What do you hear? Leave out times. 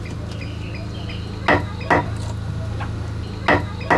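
Wooden mallet striking a chisel into a palm-wood log, hollowing out the body of a traditional Sri Lankan drum.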